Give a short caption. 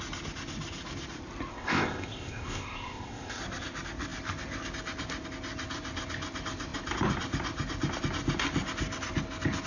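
0000 wire wool being rubbed over a bass guitar's rusty frets to clean them: a faint, uneven scrubbing.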